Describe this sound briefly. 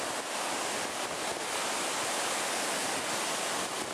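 Heavy storm surf crashing and rushing ashore in a steady roar, with wind buffeting the microphone.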